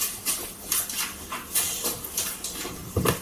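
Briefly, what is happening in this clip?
Handling noises: scattered small clicks, knocks and light clinks, as of a plate being picked up and carried.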